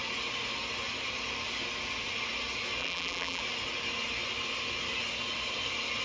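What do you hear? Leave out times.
Countertop blender running steadily, blending a liquid oat, banana, egg and milk pancake batter.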